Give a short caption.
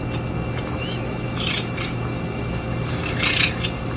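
A cat chewing a blade of grass: a few faint, irregular crunching bites.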